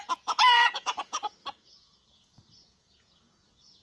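Rooster clucking rapidly, with two loud, short, high calls in the first second. The clucking stops before the second second and it goes nearly quiet.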